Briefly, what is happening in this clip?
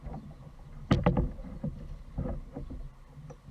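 Fishing kayak on the sea.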